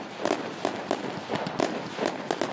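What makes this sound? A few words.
fireworks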